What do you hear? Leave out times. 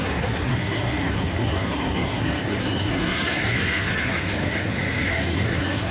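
Amtrak Northeast Regional passenger coaches rolling past at close range: steady wheel-on-rail rumble with a faint high wheel squeal at times.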